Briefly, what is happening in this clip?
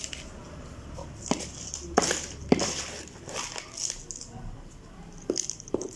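Coarse potting mix of pumice, zeolite and coconut coir being scooped from a plastic bowl with a small nursery pot and poured into a plastic planter: gritty rustling and crunching with the crinkle of gloved hands. Several sharp clicks of grit and pot against plastic are scattered through it.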